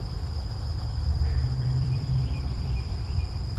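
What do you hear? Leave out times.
Crickets trilling steadily, with scattered short chirps from songbirds, over a low background rumble.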